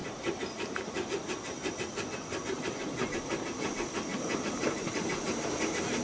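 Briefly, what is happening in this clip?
Narrow-gauge field-railway steam locomotive running under steam, its exhaust beats in an even rhythm and growing slowly louder as it approaches.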